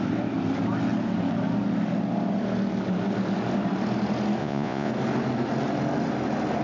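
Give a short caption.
A pack of Factory Stock dirt-track race cars running together at speed, several engines at once making a loud, continuous drone whose pitch rises and falls as the cars pass.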